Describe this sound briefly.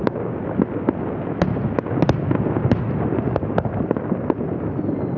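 Fireworks display going off without a break: a dense rumble of overlapping bursts with many sharp cracks throughout.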